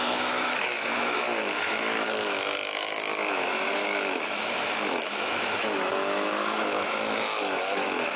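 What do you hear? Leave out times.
Electric garden shredder chewing up branches fed into its hopper, its motor pitch dipping and recovering under the load.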